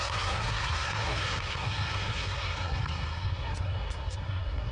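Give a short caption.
Douglas DC-6 airliner landing and rolling out, its four radial piston engines and propellers running with a steady low rumble.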